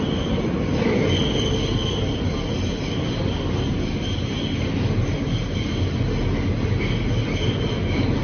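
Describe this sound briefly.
R160 subway car running at speed through a tunnel, heard from inside the car: a loud, steady rumble of wheels on rail.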